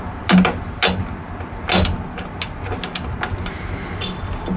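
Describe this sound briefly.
Spark plug socket and ratchet clicking and clanking on a two-stroke leaf blower's spark plug as the socket is seated and the plug is loosened. There are a few sharp separate clicks.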